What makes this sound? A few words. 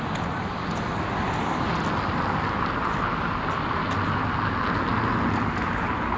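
traffic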